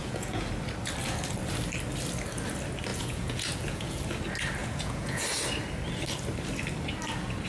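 Close-up eating sounds: scattered wet mouth clicks and smacks of chewing, with fingers mixing rice and curry on a steel plate. A brief louder rush of noise comes about five seconds in.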